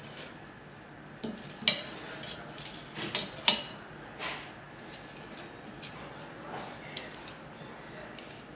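A few light clicks and taps, the loudest near the middle, as stiff dried fish are handled on a stainless steel platter.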